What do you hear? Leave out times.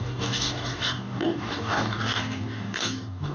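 A small knife cutting and scraping through packing tape on a cardboard box, in several short, sharp strokes at irregular intervals.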